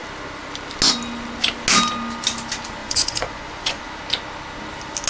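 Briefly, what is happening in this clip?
An LED flashlight crushed slowly in a homemade bottle-jack hydraulic press gives off scattered, irregular sharp clicks and cracks.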